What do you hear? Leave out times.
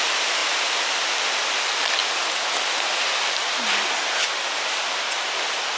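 Steady hiss of outdoor forest background noise, with a few faint clicks and rustles.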